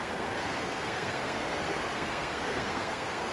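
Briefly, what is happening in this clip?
Shallow stream running over rocks, a steady rush of rippling water.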